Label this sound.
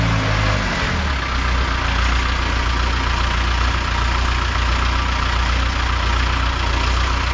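skid steer engine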